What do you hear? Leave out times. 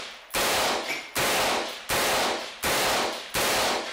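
Savage A22 Magnum semi-automatic rifle in .22 WMR firing from its ten-round rotary magazine.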